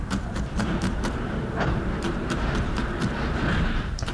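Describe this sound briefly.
Single felting needle stabbing repeatedly into a small tuft of white wool on a burlap-covered pad.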